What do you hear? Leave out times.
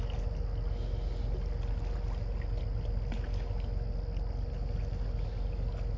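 Distant ship's machinery running across the river: a steady low rumble with a constant hum above it and a faint, steady high hiss.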